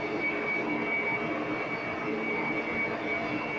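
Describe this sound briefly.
Powered backpack fogging sprayer running steadily, hissing out a fine mist of disinfectant through a hose nozzle, with a constant high whine over the hiss.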